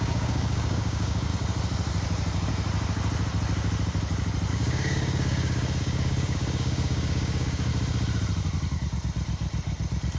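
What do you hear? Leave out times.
Yamaha motorcycle engine running under way, with wind rushing over the microphone.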